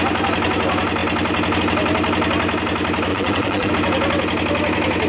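A combustion engine running steadily at an even pace, a continuous low throb that neither rises nor falls, with faint voices over it.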